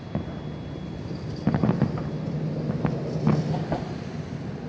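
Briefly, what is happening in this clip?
Fireworks exploding overhead.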